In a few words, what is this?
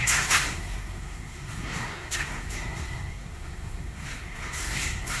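karate uniform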